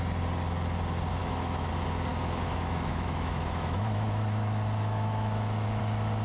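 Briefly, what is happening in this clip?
Triumph Dolomite Sprint's 2.0-litre 16-valve slant-four engine running under steady load, heard from inside the cabin.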